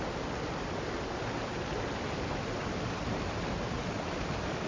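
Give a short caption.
Waterfall.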